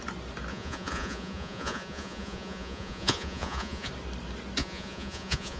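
Paper and card being handled on a tabletop: faint rustles and light taps, with three sharp clicks in the second half, over a steady low hum.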